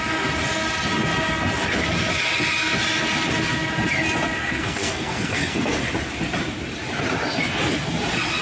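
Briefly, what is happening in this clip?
Loaded ore hopper wagons rolling past, their wheels clattering and clicking over the rail joints.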